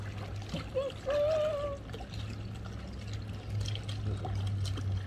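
Pool water lapping and splashing lightly over a steady low hum. About a second in there is a brief high-pitched voice sound.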